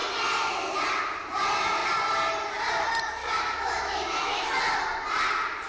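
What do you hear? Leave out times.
A large group of young children loudly reciting Telugu verses in unison, chanting the lines together in phrases with short breaks between them.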